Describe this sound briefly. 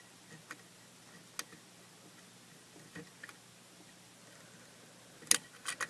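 Light, irregular metallic clicks and ticks of a thin Peterson 0.015-inch pick working the pins of a five-pin EMTEK cylinder lock held under a tension wrench, during single-pin picking. The clicks come in scattered clusters.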